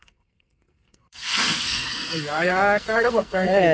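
Hot oil in a cooking pot over a wood fire, hissing and sizzling loudly as it steams. The sound starts suddenly about a second in, after near silence.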